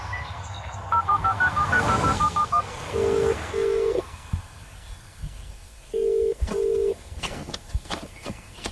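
A phone call being placed: a few short high keypad beeps, then a quick run of touch-tone (DTMF) dialing tones. Then the ringback tone rings three times, each ring a double pulse, about three seconds apart, until the call is answered.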